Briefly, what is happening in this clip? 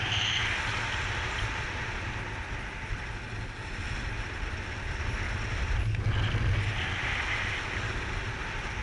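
Airflow buffeting the microphone of a camera mounted on a paraglider pilot in flight: a steady low rumble with hiss, gusting louder a few times.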